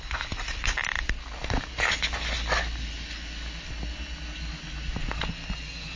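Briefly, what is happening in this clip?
Steady low rumble of a sportfishing boat running with its wake churning, with wind on the microphone.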